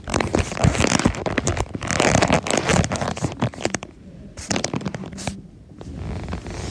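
Close rustling, rubbing and scattered clicks of hands handling a phone camera right at its microphone while it is set down and positioned, dying down in the last couple of seconds.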